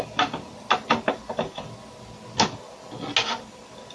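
Hard plastic clicks and taps as the parts of a Kemei KM-680A grooming kit are handled and set on their stand: a quick run of small clicks in the first two seconds, then two louder knocks.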